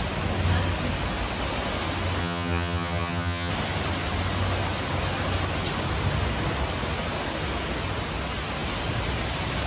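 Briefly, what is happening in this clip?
Steady rain falling, an even hiss.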